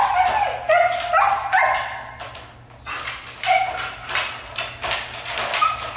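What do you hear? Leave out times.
Siberian husky in a wire crate whining and yipping.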